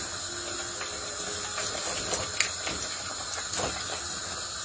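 Pot of boiling water with leafy greens blanching in it, giving a steady bubbling hiss, as a wooden spoon stirs the greens, with a few light knocks in the middle.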